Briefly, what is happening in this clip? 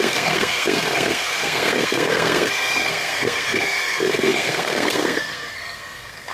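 Electric hand mixer running with its steel beaters whirring through cake batter in a stainless steel bowl.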